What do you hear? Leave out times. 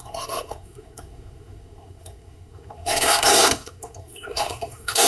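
A nylon guitar string being handled and drawn through at the headstock tuner: faint small ticks.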